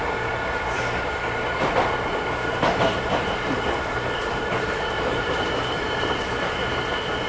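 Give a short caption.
Tokyo Metro Chiyoda Line subway train running between stations, heard from inside the passenger car. A steady rumble carries a steady whining tone, with a few sharp clicks of the wheels over the rails.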